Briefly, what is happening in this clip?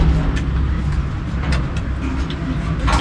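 Scattered light clicks and rattles of a baby monkey climbing a chain-link wire cage mesh, over a steady low background hum.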